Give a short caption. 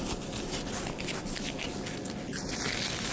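Disposable nitrile gloves being stretched and pulled onto the hands: rubbery rustling with scattered small snaps and crackles.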